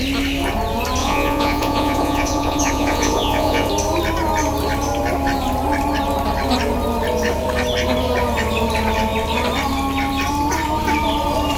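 Ducks quacking, with short repeated calls, over a backdrop of long held tones that step in pitch every second or two.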